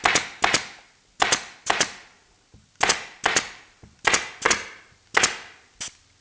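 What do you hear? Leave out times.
Pneumatic staple gun firing again and again, sharp shots in quick runs of two to five, driving staples through canvas into a wooden frame.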